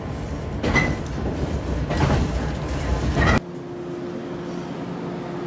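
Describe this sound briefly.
Train running, heard from inside the carriage.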